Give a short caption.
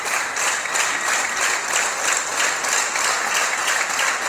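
Large theatre audience applauding loudly.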